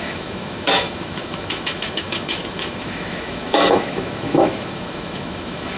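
Kitchen mesh sieve knocked and tapped against a glass mixing bowl to shake dry ingredients through. A sharp knock comes about half a second in, then a quick run of about seven light taps, then a loud knock and a smaller one near the middle.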